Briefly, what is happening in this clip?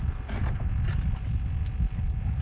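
Wind buffeting the microphone as a steady low rumble, with water lapping at the boat and a few faint clicks and taps from handling tackle.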